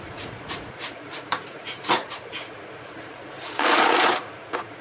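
Crisp double-fried homemade French fries clicking and rattling against a perforated metal skimmer, a sign of how crunchy they have turned out. Just under four seconds in there is a louder clatter lasting about half a second as they are tipped onto a plate.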